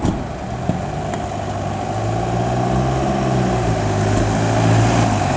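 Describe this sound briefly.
Engines of Mercedes-Benz rescue vans idling and driving off, with vehicles passing close at times.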